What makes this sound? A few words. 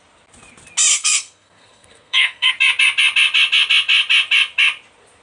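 bulbul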